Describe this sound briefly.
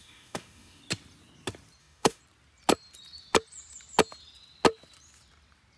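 Green wood being worked by hand.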